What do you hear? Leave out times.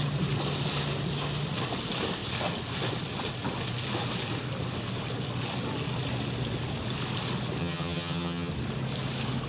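A boat's motor running with a steady low hum, under a constant rush of wind on the microphone and moving water.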